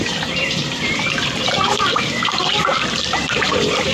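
A hand squeezing and swirling a thick, watery ground horchata mixture in a plastic basin: irregular wet sloshing and squelching splashes.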